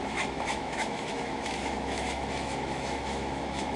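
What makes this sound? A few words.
foam insulation handling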